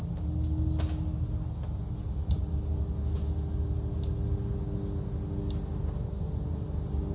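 Double-decker bus in motion, heard from inside the cabin: a steady low engine and road rumble with a humming tone that rises slightly about half a second in, and a few light ticks and rattles now and then.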